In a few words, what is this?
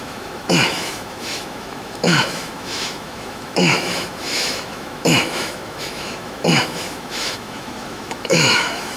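breathing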